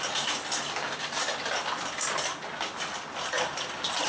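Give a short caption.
Several Airedale Terriers eating dry kibble from stainless steel bowls: a dense, irregular run of crunching and chewing, with the metal bowls clinking and rattling as the dogs push into them.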